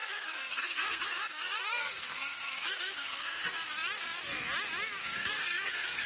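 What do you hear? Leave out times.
Small gasoline engine of lawn-care equipment running steadily under load, its pitch wavering up and down as it works through overgrown grass.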